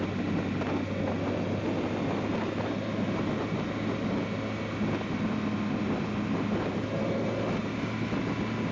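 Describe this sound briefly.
BMW E30 320is's S14 two-litre four-cylinder engine, with Schrick cams and an Evo2 muffler, pulling steadily at road speed, with tyre and wind noise.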